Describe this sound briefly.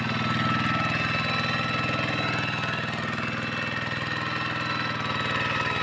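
Hand tractor's single-cylinder diesel engine running steadily under load, with a steady high whine over the engine's beat.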